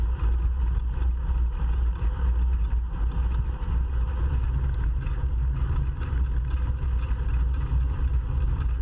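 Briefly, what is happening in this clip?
Steady, loud rumble of wind and road vibration on the microphone of a GoPro Hero 3 Black mounted on a moving bicycle.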